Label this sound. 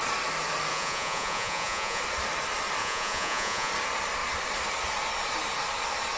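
hair dryer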